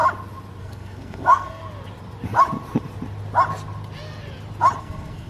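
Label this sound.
dog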